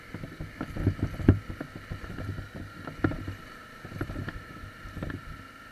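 Dirt bike engine running steadily at low speed, with a series of knocks and rattles from the bike jolting over stones on a rocky track, the loudest about a second in.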